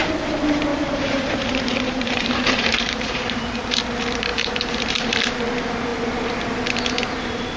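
A flying insect buzzing close by in a steady hum whose pitch slides slowly lower over several seconds. A scatter of sharp clicks comes through in the middle.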